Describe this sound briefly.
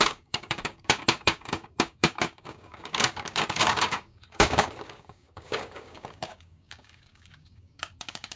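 Stiff plastic blister packaging crackling and clicking as a toy action figure is handled and pulled out of its card: bursts of rapid crackles.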